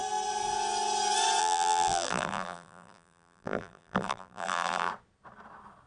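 Micro quadcopter's 8.5 x 20 mm motors and clear propellers whining steadily in a hover, then spinning down sharply about two seconds in as it comes down. After that come a couple of light clicks and knocks and a short scraping rub.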